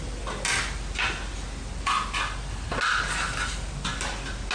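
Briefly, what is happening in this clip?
Clicks and short scrapes of a clear plastic 2.5-inch drive enclosure as the SSD is fitted into it and the case is pressed together: a string of about seven sharp clicks.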